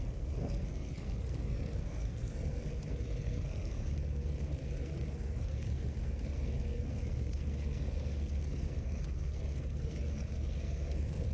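Steady drone of a car being driven, heard from inside: a deep engine and drivetrain hum with tyre noise from a wet road surface.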